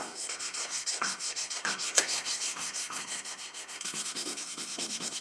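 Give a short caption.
Sandpaper rubbed rapidly back and forth over a bare metal model car part: a steady scratchy hiss of quick strokes.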